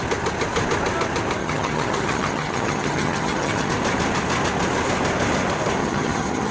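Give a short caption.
Slipform concrete paver running while laying pavement-quality concrete.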